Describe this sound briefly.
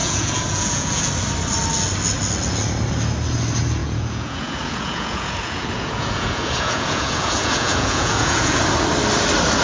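Jet airliner engines as the aircraft pass low overhead.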